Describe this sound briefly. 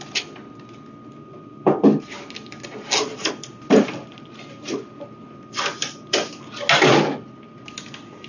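Orange packing tape being peeled off the grey plastic paper transport unit of a Lexmark staple, hole-punch finisher, with plastic clicks and knocks as the part is turned over and set down on the table.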